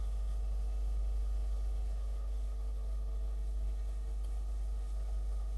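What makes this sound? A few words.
electrical hum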